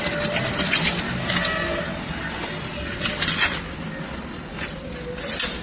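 Peeled garlic cloves clicking against a stainless steel plate as a hand pushes and spreads them out: a scattering of light taps, the sharpest near the end.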